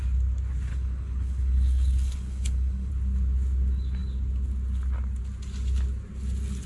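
A steady low rumble with a wavering level, over a few faint crackles of dry palm fronds being pulled apart by hand.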